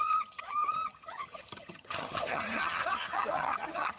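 Small dog yipping in short, high-pitched calls about twice a second. About halfway through, a louder jumble of overlapping sounds takes over.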